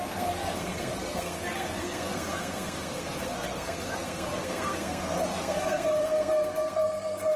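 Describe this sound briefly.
An SUV's engine running under load as it climbs a steep, rutted mud slope, a steady low drone throughout, with voices of onlookers over it.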